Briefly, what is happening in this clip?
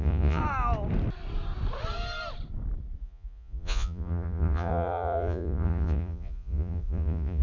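A man's voice in several short phrases with strongly swooping pitch, words not made out, over heavy wind buffeting the microphone.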